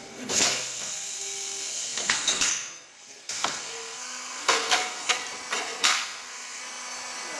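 Pneumatic circular bottling machine working: sharp clacks of its air cylinders and valves, each with a short hiss of air, several in quick succession about five to six seconds in. A steady hiss of air sets in about three and a half seconds in.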